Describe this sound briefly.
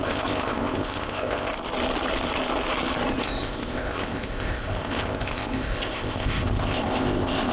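Mountain bike rolling along a dirt singletrack trail: tyres on packed dirt and the bike rattling and clicking over bumps, rising and falling with speed.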